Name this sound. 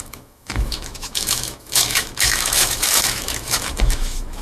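card pack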